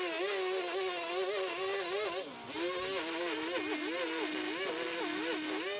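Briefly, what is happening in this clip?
Small petrol lawn-care engine running at high revs while cutting, its pitch wavering as the load changes.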